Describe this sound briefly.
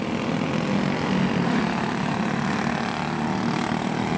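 Several champ kart engines racing together at speed, a steady buzzing drone that wavers up and down in pitch as the karts go through the turns and pass.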